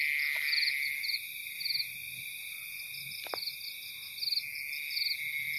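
Night chorus of frogs and insects: a steady high insect drone with short pulsed frog calls repeating over it. A single faint click sounds about midway.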